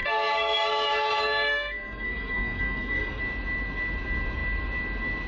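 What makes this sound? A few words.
freight train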